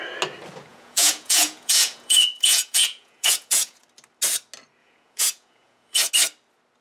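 About a dozen short, sharp scraping strokes on metal, unevenly spaced and starting about half a second in, as the raised burrs are cleaned off the face of a freshly tapped hole in a small metal part.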